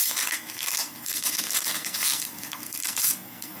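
Foil Yu-Gi-Oh booster pack wrapper crinkling in irregular rustles as it is handled and opened, with cards sliding against each other.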